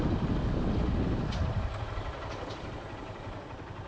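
A vehicle running, with a loud low rumble of wind on the microphone that eases off about one and a half seconds in, leaving a quieter steady engine and road noise.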